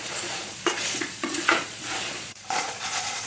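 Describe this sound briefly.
A spatula scraping and knocking in a nonstick kadai at irregular intervals, as spice-coated idli pieces are stirred and tossed in sizzling oil to fry them crisp.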